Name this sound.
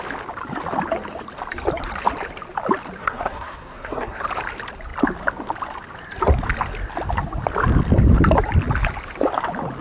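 kayak paddle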